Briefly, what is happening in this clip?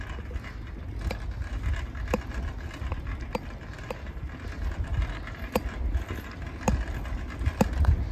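Bicycle being ridden along a paved road.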